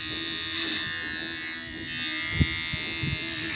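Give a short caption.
Cordless electric hair clipper buzzing steadily as it trims short hair around the ear and sideburn.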